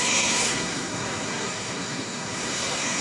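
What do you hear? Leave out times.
JCB Loadall telehandler running as it holds and positions its raised telescopic boom: a steady mechanical noise with faint, thin high whines.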